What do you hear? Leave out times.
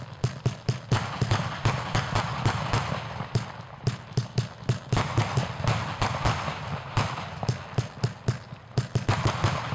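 Geisha Springmeister fireworks battery firing. First comes a steady run of sharp shot-and-burst bangs.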